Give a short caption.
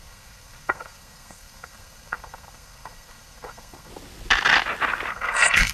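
Small songbirds scrabbling and pecking at sunflower seeds in crusted snow right against the camera housing.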